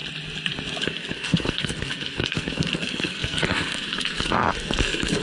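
Underwater reef ambience heard through a waterproof camera housing: a steady crackle of many small sharp clicks, with one short, louder rushing burst about four seconds in.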